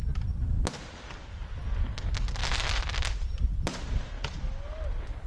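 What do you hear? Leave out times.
Aerial firework shells bursting overhead.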